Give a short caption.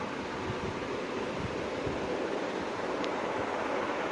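Steady rushing hiss of a running aquarium, water churning at the surface from its circulation, with no rhythm or sudden sounds.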